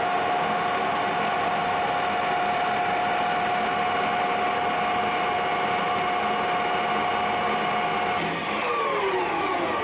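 1981 Clausing Colchester 8054 geared-head lathe running unloaded, its headstock gears whining at a steady pitch. A little before the end the spindle is stopped, and the whine slides down in pitch as it winds down.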